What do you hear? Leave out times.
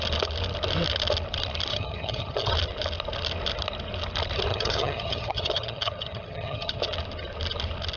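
Felt carbon 29er mountain bike ridden fast along a trail: frequent rattles and knocks from the bike over bumps, over a steady low rumble of wind and tyre noise.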